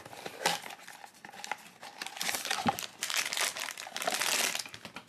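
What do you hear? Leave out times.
Cardboard blind box being opened.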